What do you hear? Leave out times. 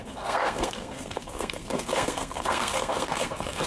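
Kraft padded mailer envelope crinkling and rustling as hands handle it and pull open its glued flap, in a quick, irregular run of crackles.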